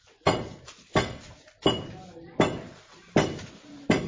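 Metal clinks at a steady rhythm, one sharp strike about every three-quarters of a second, each ringing briefly before fading.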